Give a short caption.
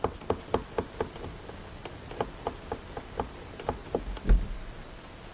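Hard plastic Lego parts clicking and tapping as they are handled on a Lego brick machine: an irregular run of about twenty sharp clicks, ending in a heavier thump.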